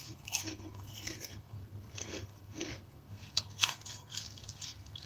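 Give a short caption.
Close eating sounds.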